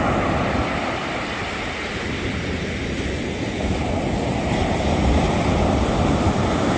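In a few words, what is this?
ocean waves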